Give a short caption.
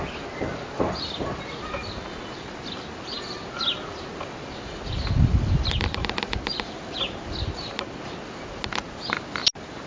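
Small birds chirping in short, repeated high calls.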